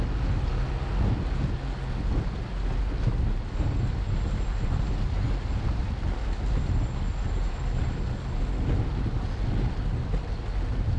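Steady wind rumble buffeting a bicycle-mounted GoPro's microphone while riding in the rain.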